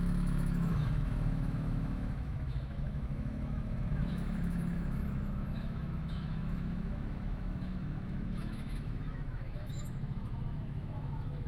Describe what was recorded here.
temple fair, Baishatun Matsu Pilgrimage Procession, Firecrackers and fireworks